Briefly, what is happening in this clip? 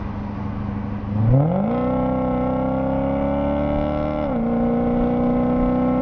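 Maserati Quattroporte GTS V8 engine and exhaust running hard at speed. The engine note steps in pitch at gear changes.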